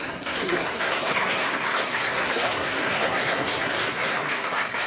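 Audience applauding, swelling about half a second in and holding loudly before tailing off near the end.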